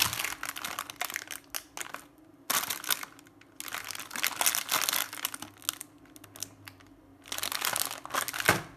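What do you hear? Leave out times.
Shiny plastic cookie packets crinkling as they are handled and turned over, in bursts with short pauses.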